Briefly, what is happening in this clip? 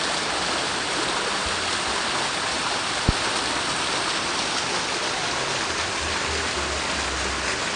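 Steady rushing water, an even hiss.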